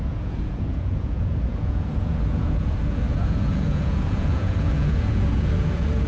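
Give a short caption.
Steady, loud low rumble of outdoor background noise at a waterfront, with faint distant voices.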